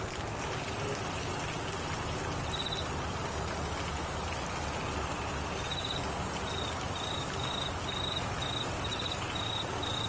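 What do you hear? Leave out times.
Steady rain falling on trees, grass and floodwater.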